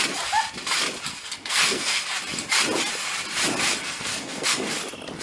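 Feet landing on a trampoline mat strewn with Orbeez water beads, the mat jolting and the beads scattering in a repeated rustling, about twice a second.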